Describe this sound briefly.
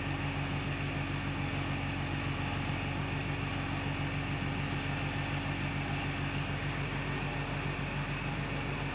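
Steady low mechanical hum throughout.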